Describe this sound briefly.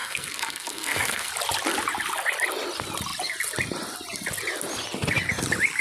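Water trickling and splashing, with small clicks, as a fishing net is lifted and handled in the water.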